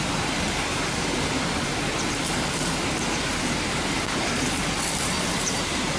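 Steady, even hiss of outdoor background noise, with a few faint high chirps and one sharp click a little over three and a half seconds in.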